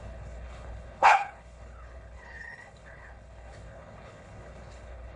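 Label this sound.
puppy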